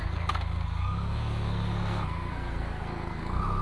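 Motorcycle engine idling with a steady low rumble.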